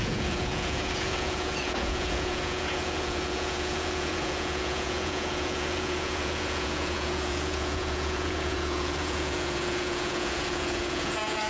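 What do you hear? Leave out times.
BNSF work train of gondola cars loaded with backhoes rolling slowly past, with a steady hum and low rumble and a series of sharp clanks and knocks from the cars.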